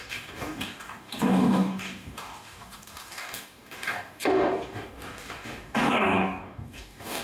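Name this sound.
cough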